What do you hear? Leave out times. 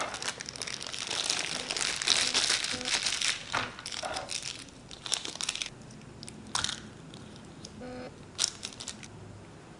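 Small plastic parts of a Nendoroid figure being handled, clicked together and set down, with scattered sharp clicks and taps.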